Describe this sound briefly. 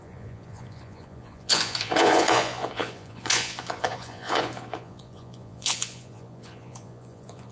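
Close-miked eating of Dungeness crab: shell cracking and crunching as it is pulled apart by hand, with chewing and mouth clicks.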